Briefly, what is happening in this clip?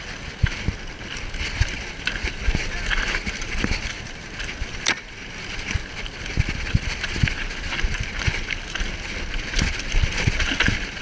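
Mountain bike riding down rocky singletrack: tyres crunching over loose stones and the bike rattling over bumps.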